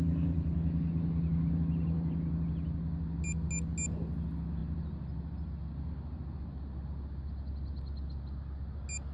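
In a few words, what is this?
boat motor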